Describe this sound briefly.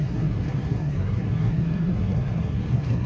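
Airbus A320 takeoff roll heard from the cockpit: a loud, steady, deep rumble of the engines at takeoff thrust and the wheels running on the runway, with a faint steady high tone above it.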